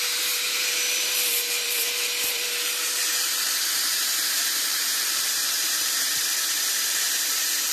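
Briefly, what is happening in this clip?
Electric angle grinder grinding a curved metal part.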